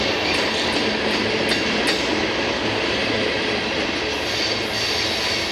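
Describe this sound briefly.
Freight cars of a passing Norfolk Southern train rolling by at close range: covered hoppers, a gondola and a tank car. A steady rumble and rattle of steel wheels on rail runs throughout.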